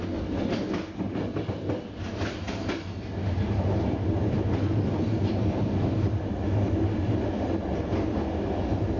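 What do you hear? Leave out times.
A passenger train running along the track, heard from its rear end: a steady rolling rumble of the coach wheels on the rails.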